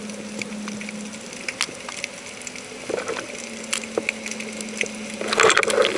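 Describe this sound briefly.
Underwater sound of water and air bubbles.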